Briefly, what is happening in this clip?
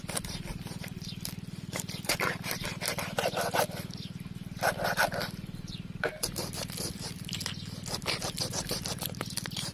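Knife cutting a whole fish into steaks on a wooden chopping board: crunching, scraping strokes as the blade saws through skin, scales and bone, coming in short bursts, with taps of the blade on the board.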